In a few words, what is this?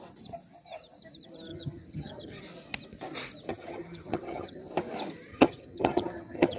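chicks; knife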